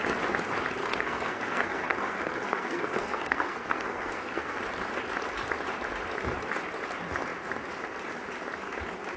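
Theatre audience applauding, many hands clapping at once, slowly fading.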